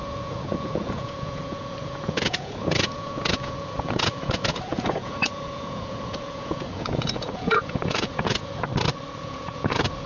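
Ryobi One+ cordless drill/driver running in several stretches of steady whine that stop and start, with loud knocks and clicks in between.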